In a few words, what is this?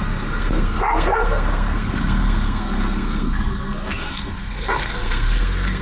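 animal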